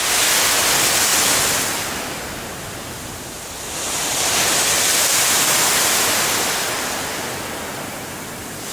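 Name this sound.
ocean waves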